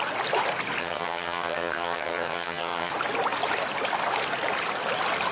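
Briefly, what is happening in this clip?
Small waterfall running steadily, an even rush of splashing and trickling water. Faint low tones come and go underneath.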